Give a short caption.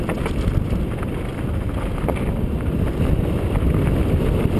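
Mountain bike rolling down a loose gravel trail, its tyres crunching and the bike rattling over stones, with wind rushing over the helmet camera's microphone.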